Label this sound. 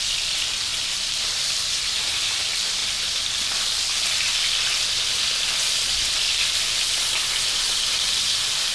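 frying food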